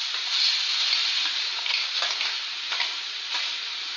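Gingelly (sesame) oil tempering sizzling steadily in a pan as a wet ground amla-chilli paste is scraped into it, with short scrapes and light knocks of a wooden spatula against a steel mixer jar.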